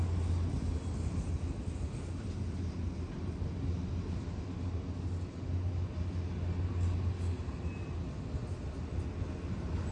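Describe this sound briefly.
Autorack freight cars rolling past at trackside: a steady, unbroken low rumble of steel wheels on rail.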